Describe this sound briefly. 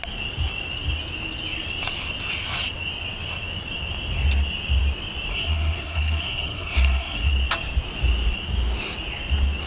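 A steady high-pitched chorus of calling insects, under uneven low rumbling from wind buffeting the camera microphone.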